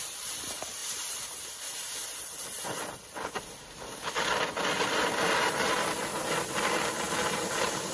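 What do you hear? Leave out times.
Comet Geisterschreck mini-volcano firework fountain (category F1) burning.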